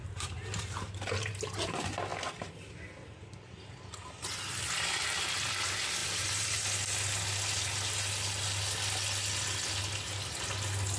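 Hands sloshing bitter gourds about in a bowl of water with small splashes. About four seconds in, a kitchen tap comes on and runs steadily onto the gourds and into the steel sink.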